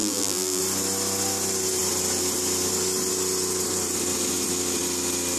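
Newly rebuilt three-rotor Mazda rotary engine in an RX-7 FD3S running at a fast idle, kept alive with a little throttle just after its first start. The note dips slightly in the first second, then holds steady.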